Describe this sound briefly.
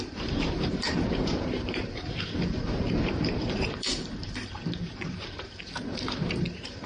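Close-miked eating of eba with egusi soup by hand: irregular sharp wet smacks and clicks.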